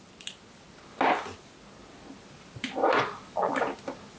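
Plastic clicks and knocks from a clamp meter and its test leads being handled and repositioned. There is one sharp click about a second in, then a few softer knocks and rustles near the end.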